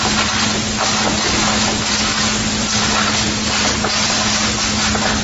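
Chinese ink brush dabbing and stroking on paper: faint, irregular brushy scratches, two or three a second, the strongest near the end, over a steady low electrical hum.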